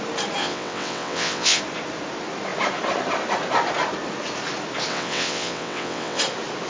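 Palette knife scraping paint across a canvas in short, irregular strokes, the loudest about one and a half seconds in.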